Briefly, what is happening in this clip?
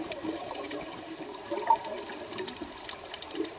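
Aquarium water bubbling steadily.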